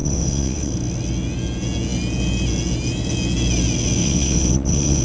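Small electric motor of a 1950s TYCO Mantua 0-4-0 steam switcher running on hand-held test leads during a bench test for binding. It makes a steady high whine whose pitch rises and falls. It cuts out briefly twice near the start and once near the end.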